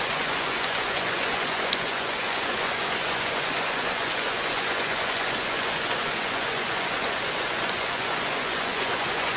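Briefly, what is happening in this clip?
Steady rain falling on a garden koi pond and the plants and decking around it, with the odd single drop landing close and standing out as a sharp tick.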